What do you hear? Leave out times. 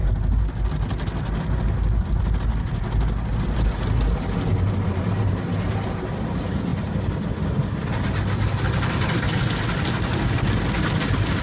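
Automatic car wash heard from inside the car: a steady rush of water spray on the body and windows over a low machinery rumble.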